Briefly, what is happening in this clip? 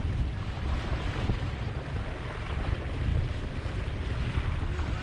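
Wind buffeting the microphone over the steady rush and splash of water around a sailboat under way.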